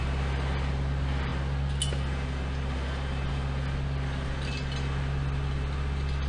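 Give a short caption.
Compact tractor's diesel engine running at a steady speed, with scattered light metallic clinks and knocks over it.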